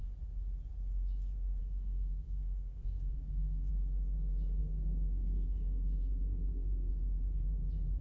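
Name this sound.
rumble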